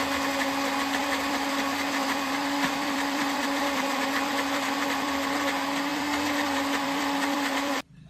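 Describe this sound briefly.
Philips countertop blender motor switched on, running at one steady pitch as it blends eggs, grated cheese, margarine and salt into a smooth batter.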